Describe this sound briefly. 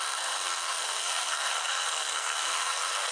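Electric scroll saw running and cutting through a board of shisham wood, its pitch wavering as the blade works through the cut.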